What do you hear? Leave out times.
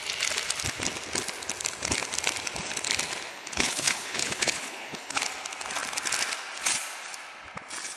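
Cellophane candy packaging crinkling as it is handled and snipped open with scissors.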